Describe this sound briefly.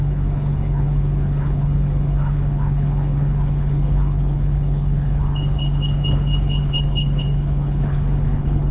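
Steady low hum of a BTS Skytrain car standing at a station, heard from inside the car.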